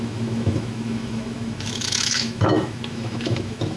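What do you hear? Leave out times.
Fruit being cut by hand with a knife: scattered crisp cuts, clicks and taps as pieces are set on a ceramic plate, over a faint steady hum.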